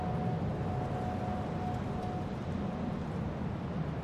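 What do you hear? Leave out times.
Low, steady droning ambience from the soundtrack's closing bars.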